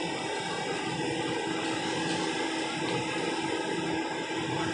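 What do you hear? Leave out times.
Steady rushing, churning water noise with a low, even hum running under it.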